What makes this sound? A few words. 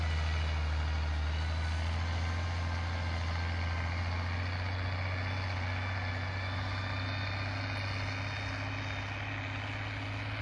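tractor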